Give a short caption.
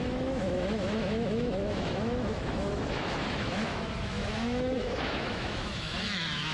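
Dirt bike engine heard on board, revving hard and rising and falling in pitch again and again with throttle and gear changes while racing.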